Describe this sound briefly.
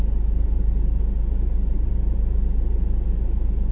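Steady low rumble of an idling vehicle heard from inside its cabin.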